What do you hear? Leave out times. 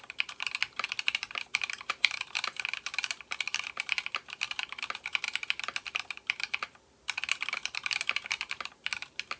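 Custom mechanical keyboard being typed on: C³ Equalz x TKC Banana Splits linear switches, lubed and filmed, under MDA-profile PBT keycaps, on an acrylic plate in a stacked acrylic case. Fast continuous typing with brief pauses.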